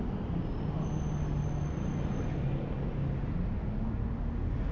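Bus engine running steadily under road and traffic noise as the bus drives and turns. A faint high whine is heard briefly about a second in.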